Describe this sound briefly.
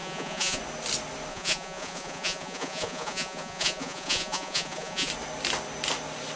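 Kitchen knife cutting a raw pike conger (hamo) fillet lengthwise on a wooden cutting board.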